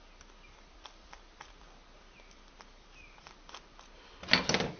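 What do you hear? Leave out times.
Light scattered clicks and taps of a small brush-cutter carburetor being handled and fitted together by hand.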